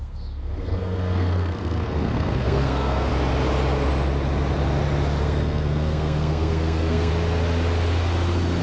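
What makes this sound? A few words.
truck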